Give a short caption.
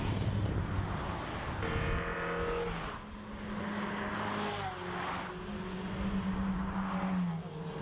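Sports cars passing one after another on a race circuit. Their engines rev, and the pitch rises and falls as each car goes by.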